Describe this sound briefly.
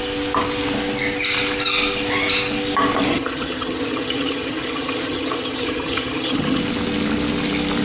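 Cooking sounds at a clay pot: a utensil knocking and clinking now and then.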